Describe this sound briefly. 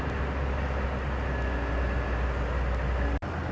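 Kobelco hydraulic excavator working: a steady, low diesel engine drone with higher steady tones that come and go as the machine moves.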